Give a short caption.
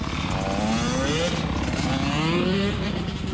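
Dirt bike engines revving and shifting through the gears, the pitch climbing and dropping repeatedly over a steady engine drone.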